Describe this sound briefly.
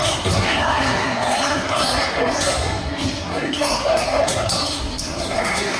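A basketball bouncing on a hardwood gym floor as players dribble up the court, with spectators talking in the background.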